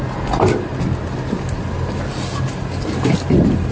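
A single sharp click with a brief metallic ring about half a second in: the latch of the electric van's cab door being pulled open. A faint steady low hum runs underneath, with a couple of small knocks near the end.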